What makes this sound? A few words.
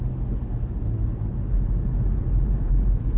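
vehicle engine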